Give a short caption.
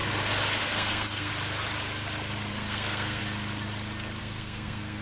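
Steady low hum of an idling boat engine.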